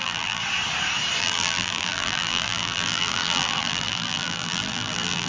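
A de Havilland Vampire T11's Goblin turbojet running while the jet moves along the ground, a steady rush with a constant high whine.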